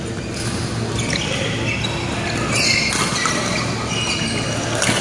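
Badminton rally: two sharp racket strikes on the shuttlecock, about three seconds in and near the end. Between them come short high squeaks of court shoes and footwork on the court floor.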